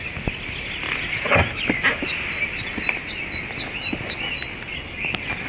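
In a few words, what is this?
bird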